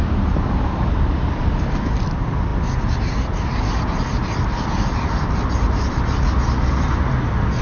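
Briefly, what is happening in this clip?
Street background noise: a steady low rumble of traffic.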